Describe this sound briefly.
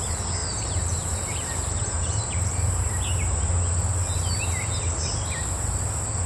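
Outdoor garden ambience: insects trilling steadily at a high pitch with a regular pulse, over a low steady rumble, with scattered faint short chirps.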